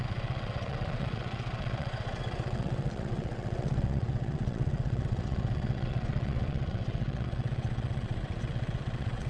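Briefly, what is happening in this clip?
Motor scooter's engine running as it rides along, with wind noise on the microphone.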